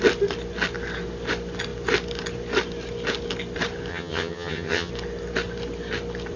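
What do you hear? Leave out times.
Close-mouthed chewing of a white chocolate crunch bar.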